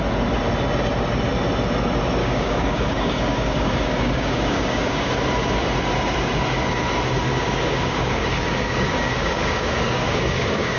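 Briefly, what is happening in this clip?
A CN freight train passing close by: the diesel locomotives, an EMD SD75I and a GE C40-8M, run past first. Freight cars follow, their wheels clicking over the rail joints.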